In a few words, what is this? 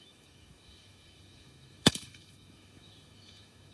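cricket bat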